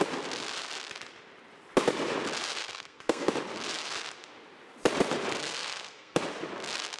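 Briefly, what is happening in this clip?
Aerial fireworks going off in a professional display.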